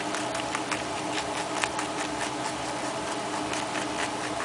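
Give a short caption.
Baby rabbit nibbling a piece of carrot.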